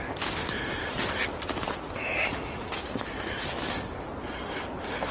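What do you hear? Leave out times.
Footsteps of a person walking over dry grass, moss and leaf litter: an uneven run of short rustling steps.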